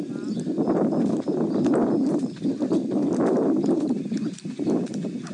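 A jump rope slapping the ground in a repeated rhythm as it is turned and jumped, over loud, steady low noise.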